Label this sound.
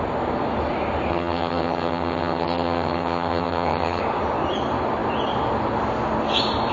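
plastic cup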